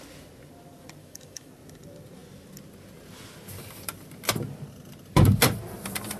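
Handling sounds on a car's interior door trim. Light scattered clicks and ticks come first, then a sharper click about four and a half seconds in and a dull thump with a few quick knocks near the end, as a hand grips and works the plastic door pull.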